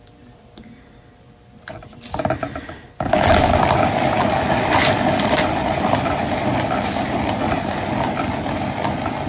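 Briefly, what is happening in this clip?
Hand-spun lazy Susan turntable carrying a paint-pour board.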